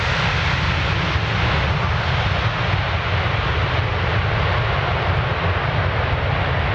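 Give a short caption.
Boeing 737-800 airliner's CFM56-7B jet engines running through touchdown and the landing roll.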